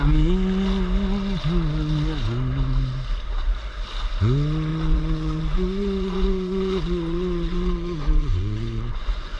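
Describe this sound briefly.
Windsurf board planing over choppy sea, water rushing and spraying off the hull under a constant low rumble of wind buffeting the microphone.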